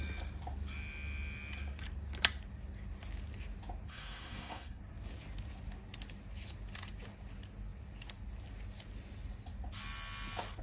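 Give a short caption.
Plastic parts of a 3D-printed tattoo pen being handled and fitted together: scattered clicks and short scraping bursts.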